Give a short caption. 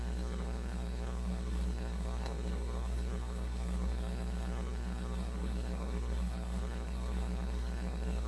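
Steady electrical mains hum: a low buzz with a long ladder of overtones, unchanging throughout, with no speech audible over it.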